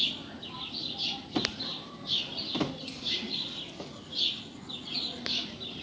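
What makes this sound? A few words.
bird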